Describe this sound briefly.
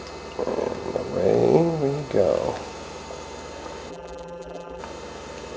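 Steady faint electrical hum.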